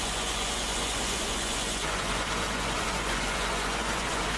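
Fire engine's engine running steadily, a low hum under an even hiss.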